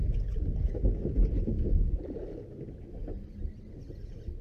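Low rumble of wind buffeting the microphone with water washing against a fibreglass boat hull, easing off after about two seconds.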